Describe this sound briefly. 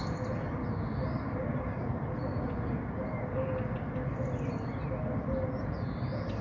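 Small birds chirping in short, scattered calls over a steady low background noise.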